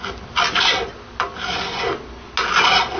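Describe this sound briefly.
A vertical bandsaw cuts through an extruded aluminum heat sink with a steady rasping hiss and a faint whine.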